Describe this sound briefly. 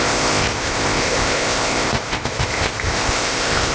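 Wind buffeting the microphone, a steady rushing noise, with several sharp knocks.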